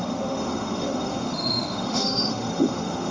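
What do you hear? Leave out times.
JR West 103-series electric train (converted car KuMoHa 102-3554) rolling in and slowing at a station, its running tone falling in pitch as it slows.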